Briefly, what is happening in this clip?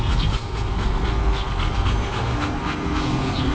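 Two English bulldogs breathing noisily and panting, a steady run of short breaths.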